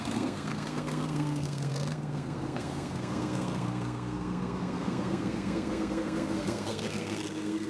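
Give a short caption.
Engines of vintage race cars driving past one after another at low speed, with revving.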